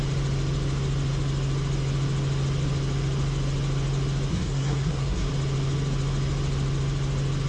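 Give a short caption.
Helicopter in flight, running steadily: a loud, even drone with a strong low hum that holds at one pitch throughout.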